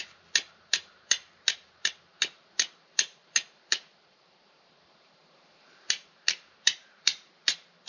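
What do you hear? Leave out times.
A steel striker struck again and again against a piece of flint, throwing sparks onto char cloth held on the flint.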